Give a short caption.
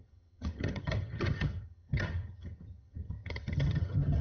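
Clicks and knocks of a white-framed glass garden door's handle and latch being worked and the door pushed open.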